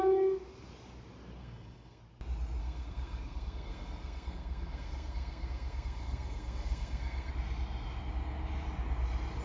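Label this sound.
freight train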